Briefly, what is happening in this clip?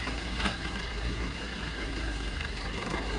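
Maruti Suzuki Vitara Brezza's engine running steadily at idle, with a constant low hum.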